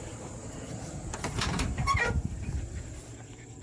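An old car's door being opened and handled: a few sharp clicks and knocks about one and a half to two seconds in, with a short rising squeak among them.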